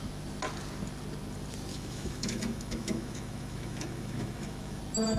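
Scattered light clicks and knocks of equipment being handled at a lectern and computer desk. Near the end a steady pitched tone with overtones starts.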